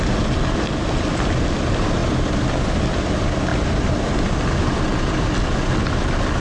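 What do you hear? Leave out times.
Car driving along a road, heard from a camera mounted on the outside of the vehicle: steady road and wind noise.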